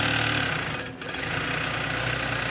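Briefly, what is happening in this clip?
Longarm quilting machine stitching, its needle running in a fast mechanical rattle that swells and eases as the machine speeds up and slows.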